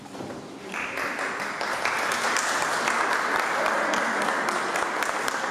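Audience applause: clapping starts about a second in and builds to steady, dense applause.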